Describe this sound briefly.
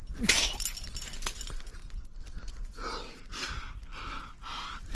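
A rock climber breathing hard while pulling through a crux.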